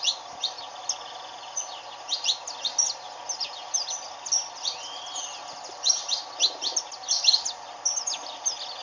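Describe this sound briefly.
Saffron finch (canário-da-terra) singing: phrase after phrase of short, quick high chirps and trills, over a steady low background hum.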